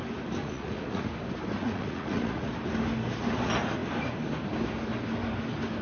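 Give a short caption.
Freight train of covered hopper cars rolling past, a steady rumble of steel wheels on rail with repeated clicks as the wheels cross rail joints.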